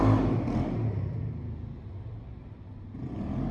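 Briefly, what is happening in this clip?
Motor vehicles passing.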